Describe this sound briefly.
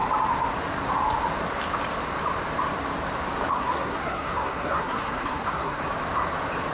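Forest birds calling.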